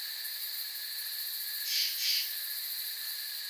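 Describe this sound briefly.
Night insects: a steady high-pitched drone.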